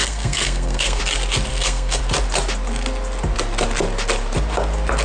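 Knife sawing through a crisp, dry-topped oven-toasted bread sandwich on a wooden cutting board, the crust crackling in quick, irregular crunches.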